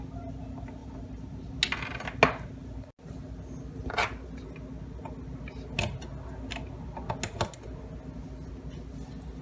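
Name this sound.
clicks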